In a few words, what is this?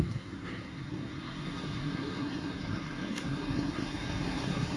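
motorcycle engine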